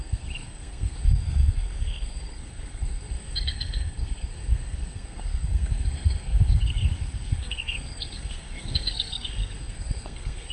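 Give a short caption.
Outdoor ambience by the water: a steady high-pitched insect drone with many short chirping calls scattered through it. Several low rumbles come and go, typical of wind or handling on the microphone.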